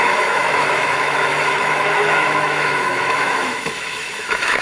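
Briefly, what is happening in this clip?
Jet ski engine running with rushing, splashing water.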